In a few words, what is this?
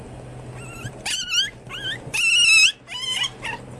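puppy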